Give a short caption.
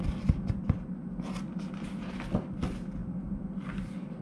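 Paper photobook pages being turned and rubbed in the hands, a run of short rustles and flicks.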